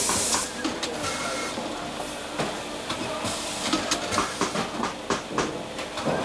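Automatic veneer feeding machine running: a steady hiss with irregular clicks and knocks throughout.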